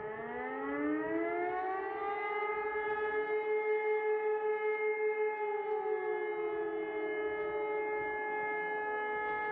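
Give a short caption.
Several civil defence sirens sounding together for a monthly siren test, each holding a steady tone at its own pitch. One by one they wind down in a falling glide and wind back up again, so the tones overlap and slide past each other.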